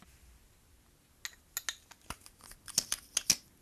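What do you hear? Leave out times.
Makeup containers handled and opened: irregular sharp clicks and taps of plastic and metal caps and tubes, scattered and unevenly spaced.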